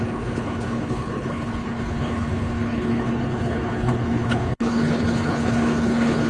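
A steady mechanical hum with a constant pitch. It drops out for an instant about four and a half seconds in and resumes slightly changed.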